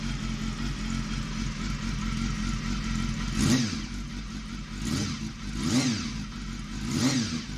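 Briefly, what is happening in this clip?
Honda Hornet 250's inline-four engine idling through an aftermarket Akrapovič-style replica muffler.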